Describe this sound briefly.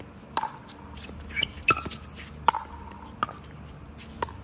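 Pickleball paddles striking a hard plastic ball in a fast doubles rally.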